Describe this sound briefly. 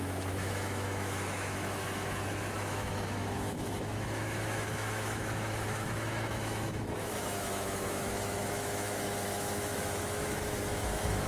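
Snowmobile engine running steadily while riding across snow.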